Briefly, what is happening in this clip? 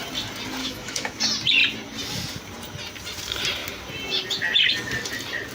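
Small pet parrots in a wooden breeding cage giving about four short, high chirps, with some wing flapping.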